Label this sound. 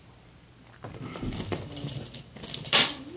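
breathing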